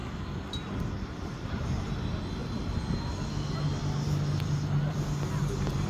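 A steady low mechanical rumble and hum that grows stronger about halfway in, with voices of onlookers under it.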